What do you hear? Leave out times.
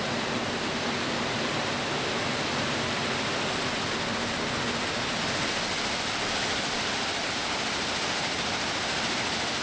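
Plasser & Theurer RMW 1500 ballast cleaning machine at work: a dense, steady rushing noise of its excavating chain, screens and conveyors handling ballast, over a steady hum from its power units.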